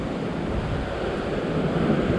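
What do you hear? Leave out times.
Ocean surf washing and breaking against a coastal rock ledge.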